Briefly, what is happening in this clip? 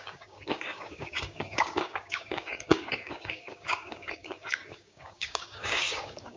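Close-miked chewing of rice and spicy quail curry eaten by hand.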